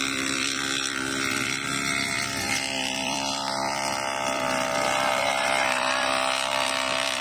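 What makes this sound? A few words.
dune buggy engine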